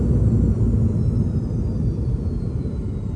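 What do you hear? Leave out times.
Boeing 717's rear-mounted Rolls-Royce BR715 turbofans heard from inside the cabin during a landing.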